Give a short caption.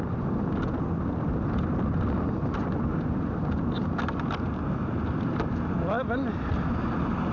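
Steady road and wind rush from a pedalled velomobile rolling on pavement.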